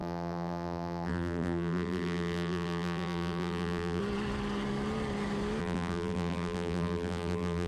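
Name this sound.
UTV engine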